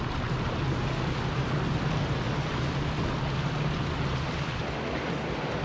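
Vehicle driving on the trail: a steady low engine drone under a continuous rushing of tyre and wind noise.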